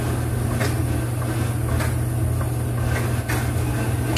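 Steady low hum of kitchen room tone with a few faint light taps while cooking oil is poured from a bottle into a steel pot; no sizzling.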